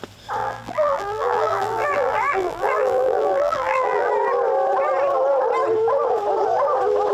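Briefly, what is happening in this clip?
A pack of bear hounds baying at a black bear held at bay on the ground.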